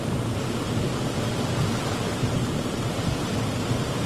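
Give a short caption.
Heavy rain falling on a car's roof and windshield, heard from inside the cabin as a steady, deep rushing noise with no letup.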